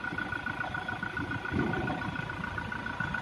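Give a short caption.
Toyota Fortuner VRZ diesel engine idling, with fast clatter and a steady high whine over it. The car is in for a rough noise from the engine bay that the mechanic says usually comes from the alternator.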